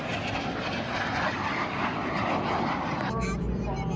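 Jet noise from two jet aircraft flying past, a loud steady rush that cuts off suddenly about three seconds in, giving way to a low rumble.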